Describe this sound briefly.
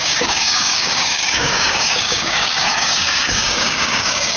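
Two-part spray foam gun hissing as it shoots maximum-expansion foam into the roof ridge seam. It comes in two bursts.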